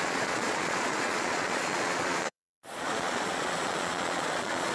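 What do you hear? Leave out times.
Steady rush of falling and running water from a jungle waterfall and stream.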